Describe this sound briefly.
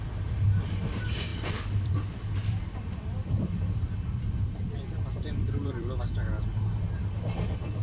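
Shatabdi Express passenger coach running at speed, heard from inside: a loud, steady low rumble of wheels on rail with scattered sharp clicks and knocks from rail joints and points.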